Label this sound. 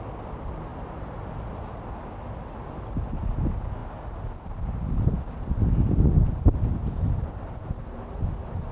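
wind noise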